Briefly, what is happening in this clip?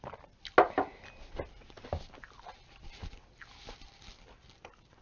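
Close-miked sounds of coffee drinking and table handling: a sip from a ceramic mug.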